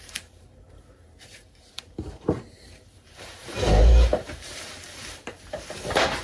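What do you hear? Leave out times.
Hammer head being driven onto a new wooden handle by striking the handle's top end.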